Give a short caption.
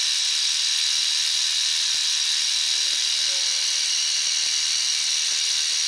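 Milling machine spindle running a 1/8-inch end mill through 316 stainless steel plate: a steady, high-pitched whine and hiss of the cut.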